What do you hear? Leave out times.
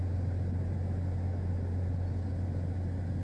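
Cruise ships' horns in a horn exchange.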